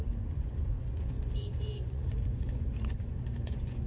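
Car cabin noise while driving: a steady low rumble of engine and road noise heard from inside the moving car, with a few faint clicks about three seconds in.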